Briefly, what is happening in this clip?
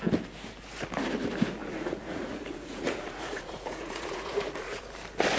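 Stiff brown wrapping paper rustling and crinkling in irregular bursts as it is opened and pulled away from a wooden mould frame.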